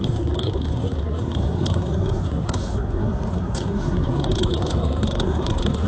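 Car driving at a steady speed on a winter road, heard from inside the cabin: a steady low engine and tyre rumble, with intermittent high-pitched rattling and a few sharp clicks.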